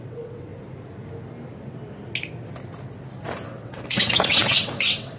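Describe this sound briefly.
Caged lovebirds giving short, high-pitched chirps in scattered bursts.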